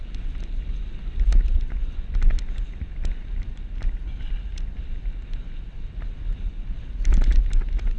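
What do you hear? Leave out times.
Wind buffeting the microphone during a fast bicycle descent on a rough dirt track.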